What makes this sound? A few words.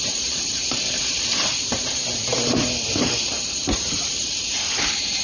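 hiss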